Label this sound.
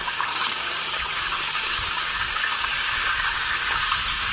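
frying food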